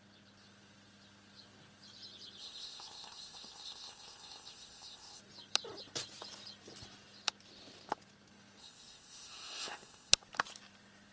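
A small bird chirping in a rapid high trill for a few seconds, followed by a series of sharp taps and knocks near the microphone, over a faint steady hum.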